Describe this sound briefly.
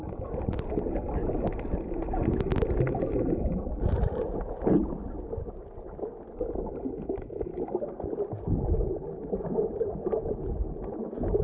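Muffled gurgling and sloshing of water heard with the microphone underwater, a churning wash that rises and falls without letting up.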